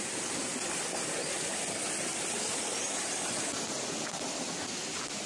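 Steady rush of a small rocky stream's flowing water, with a few sharp clicks near the end.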